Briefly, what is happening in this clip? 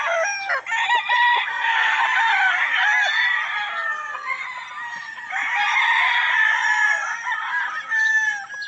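Many gamefowl roosters crowing over one another, call after call in overlapping bouts that swell and fade.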